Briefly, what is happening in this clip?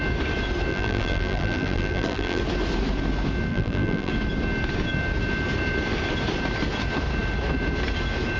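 Freight train of autorack cars rolling past: a steady rumble and clatter of wheels on rail.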